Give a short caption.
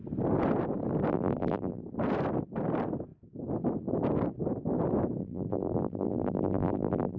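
Strong mountaintop wind buffeting the camera microphone in loud, uneven gusts.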